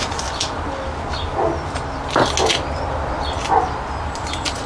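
Scissors and fingers picking tape off a paper catalogue: a few light clicks and taps, the sharpest about halfway through.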